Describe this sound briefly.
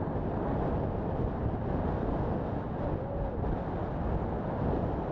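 Loud, low, steady rush of wind over the microphone of an action camera mounted on a hang glider's wing in flight.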